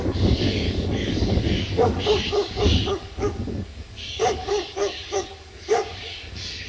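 Dog barking in quick runs of short barks, about one and a half seconds in, again around the middle and once more near the end, with wind rumbling on the microphone.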